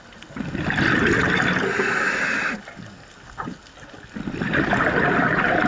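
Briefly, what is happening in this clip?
Scuba diver breathing through a regulator underwater.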